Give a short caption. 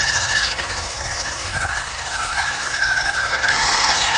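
Small electric motor and gearbox of a WPL C24 RC crawler whining, the pitch rising and falling with the throttle.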